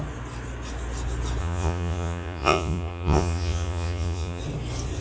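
A wooden spoon stirring thick mole sauce, rubbing and scraping faintly against a metal pot, with two light knocks of the spoon against the pot a little over halfway through.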